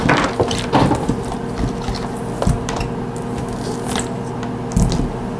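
Handling noise from two plastic gaming headsets and their thick cables being moved and set down on a table: scattered light clicks, knocks and rustles, busiest in the first second and again about five seconds in, over a steady background hiss.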